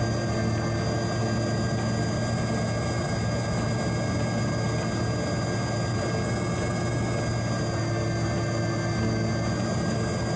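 Electric motor and propeller of a radio-controlled FMS Pitts biplane in flight, picked up by a camera riding on the plane: a steady whine with several held tones over a constant rush of wind.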